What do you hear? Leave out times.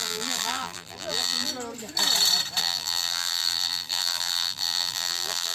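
Men's voices talking, with metallic rattling and clicking from the chain hoist and chains as the bullock is lifted in its sling for shoeing.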